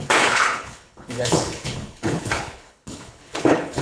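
Excited voices and unclear exclamations, with a loud noisy burst about a third of a second in and scattered knocks and scuffs from people moving over a debris-strewn floor.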